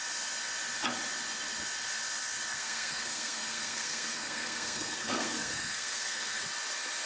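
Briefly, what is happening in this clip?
Steam locomotive standing and hissing steam steadily. Three short sharp knocks come through the hiss, as a hand-thrown track switch is worked.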